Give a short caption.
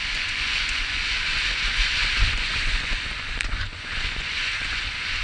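Crackling hiss of a mountain bike being ridden on a wet dirt trail: tyres running over wet dirt and grit, with scattered clicks and knocks.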